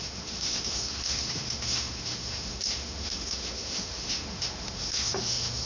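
Sheets of coloured paper rustling and crackling in short irregular bursts as they are folded, handled and smoothed flat on a desk, over a steady low hum and high hiss.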